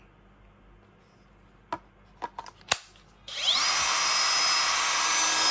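A few sharp plastic clicks as the 18V battery is fitted to a Ryobi ONE+ HP brushless compact cut-off tool. About three and a half seconds in, its motor spins up quickly and runs steadily at full speed with a high whine, the blade turning free with no load.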